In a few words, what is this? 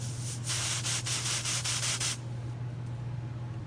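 aerosol spray can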